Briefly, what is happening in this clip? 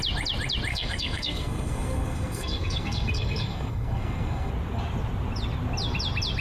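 Little spiderhunters calling: a few scattered high chirps.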